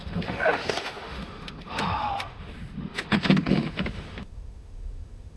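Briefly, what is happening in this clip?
Water sloshing and splashing with irregular knocks and clicks against a fishing kayak's hull and gear.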